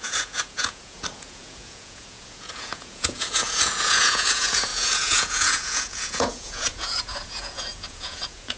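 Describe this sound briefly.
Sharp hobby knife blade dragging through a thick paper rocket body tube along a metal straightedge, in three long scraping cutting passes with short pauses between.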